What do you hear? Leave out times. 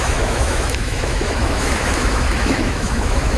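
Small sea waves washing onto a sandy shore, rising and falling in surges, with a steady low rumble of wind on the microphone.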